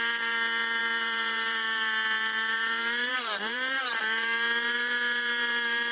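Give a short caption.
Stihl 070 two-stroke chainsaw running at full throttle as it rips a log lengthwise along the grain.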